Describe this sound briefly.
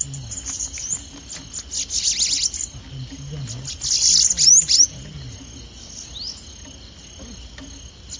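Bananaquits singing in a territorial dispute.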